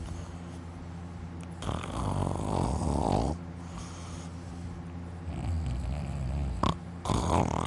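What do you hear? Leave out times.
A man snoring heavily in deep sleep, lying on his back with his mouth open.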